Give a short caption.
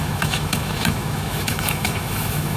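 Machete chopping weeds at the base of a young tree.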